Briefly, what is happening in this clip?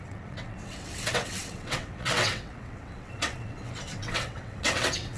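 Irregular clicks, knocks and clinks of hard objects being handled.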